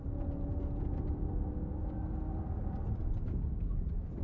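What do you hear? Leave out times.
A Mercedes-Benz SL500's V8 engine pulling hard under acceleration, heard from inside the car over heavy road and wind noise.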